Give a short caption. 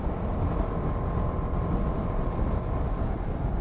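TVS Apache RR 310's single-cylinder engine running steadily on the move, under a dense low rush of riding noise.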